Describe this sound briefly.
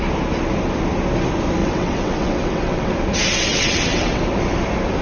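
Diesel engine of a large coach running as it moves slowly.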